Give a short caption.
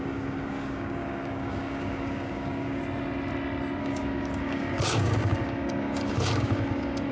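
Polini 80cc two-stroke paramotor engine being pull-started, with its Walbro WG8 carburettor freshly rebuilt.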